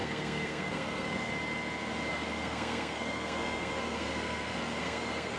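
Svetruck heavy forklift's diesel engine running steadily, with a steady high whine above it.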